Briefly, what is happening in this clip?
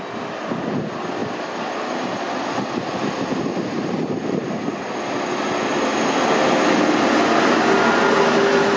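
Red electric multiple unit running along a station platform: wheels rumbling on the rails, swelling as it draws level.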